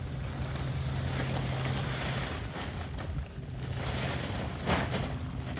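Wind rushing over the microphone. A plastic tarp rustles as it is picked up and lifted, louder from about four and a half seconds in.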